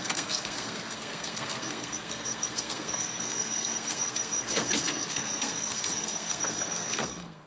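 Office photocopier running: a steady mechanical whir with a thin high whine and a low hum, dotted with sharp clicks. There is a louder clunk about five seconds in and another just after seven, then the sound dies away.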